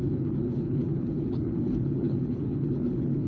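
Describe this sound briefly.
Steady cabin noise of a jet airliner in flight, heard from inside the cabin: the engines and the air rushing past the fuselage make an even, low drone.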